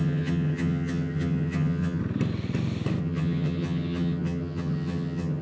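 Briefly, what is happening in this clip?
Small motorcycle engine idling steadily.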